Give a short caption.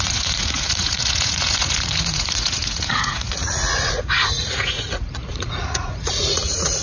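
Roasted frogs sizzling and crackling on a hot metal sheet.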